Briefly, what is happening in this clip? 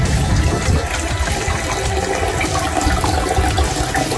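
Water pouring steadily from a bamboo spout into the stone basin of a temple purification fountain (temizuya), splashing onto the water in the basin.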